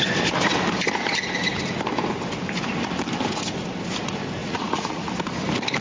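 Tennis racquets striking the ball during a serve and rally: a string of sharp pops spaced irregularly over several seconds, over the steady hum of a stadium crowd.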